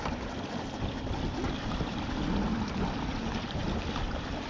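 Wind buffeting the microphone in a steady rumble, with water lapping against the hull of a fishing kayak under way on choppy water.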